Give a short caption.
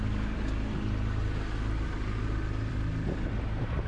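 Mercury 115 outboard motor running steadily with the boat under way, a constant low drone over a rush of wind and water.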